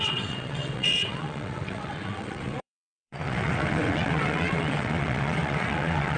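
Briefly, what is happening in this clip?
Street traffic with a few short vehicle horn toots over shouting voices.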